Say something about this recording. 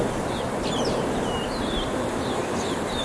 Ambience RUC Car-Park Afternoon Birds Distant Traffic Pass-by Motorbike External Air Suburban daytime
Ambient recording of a car park in a suburban neighbourhood, close to a main road in Johannesburg South Africa.
You can hear mainly birds and distant traffic, including one rather loud motorbike pass-by.
Recorded with the internal mics on a Tascam DR-07 and very slightly cleaned up in iZotope RX.
Ambience, Car-alarm, Car-Park, daytime, Distant-Traffic, External, Motorbike, Pass-by, Suburban